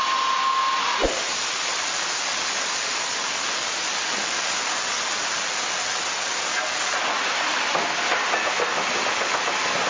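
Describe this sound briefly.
Band sawmill blade cutting lengthwise through a log.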